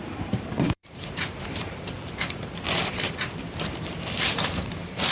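One sharp click of a knife against a steel plate while cutting cauliflower. After a short break it is followed by faint, irregular rustling and crinkling as hands handle the vegetables and a plastic bag.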